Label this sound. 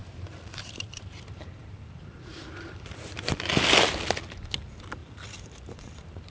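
rustling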